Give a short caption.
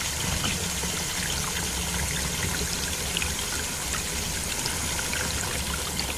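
A thin stream of water pouring steadily from a toy water pump's small metal outlet pipe into a shallow pool of muddy water.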